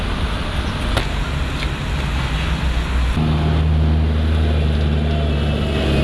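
Street traffic noise with a low rumble. About three seconds in it gives way to the steady low hum of a running engine.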